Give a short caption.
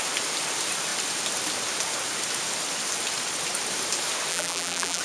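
Steady rain falling, an even hiss with scattered individual drops ticking through it.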